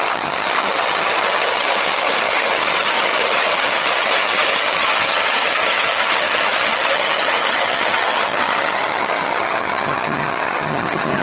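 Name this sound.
stream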